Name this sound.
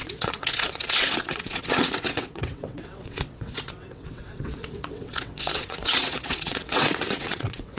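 card pack wrapper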